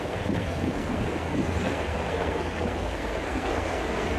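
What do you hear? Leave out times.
Small waves lapping against a kayak hull: a steady watery rushing hiss, with a few faint ticks.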